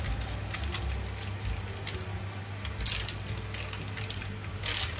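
Sesame seeds being sprinkled over food: a light, scattered patter, with two short louder rustles about three and five seconds in.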